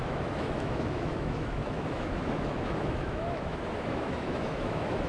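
Shallow seawater lapping and sloshing close to the microphone, with wind buffeting the microphone in a steady low rumble.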